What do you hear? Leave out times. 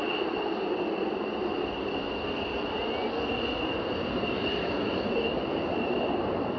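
F-16 fighter jets' engines running on the runway during takeoffs: a loud, steady rush of jet noise under a steady high-pitched whine.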